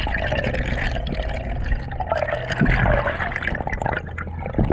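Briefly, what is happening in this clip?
Underwater sound picked up by a GoPro in its housing as a diver swims: rushing and gurgling water with many small clicks and knocks over a steady low hum.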